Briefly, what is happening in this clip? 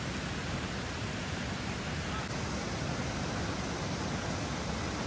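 Steady rush of fast-flowing river water, an even noise that holds without a break.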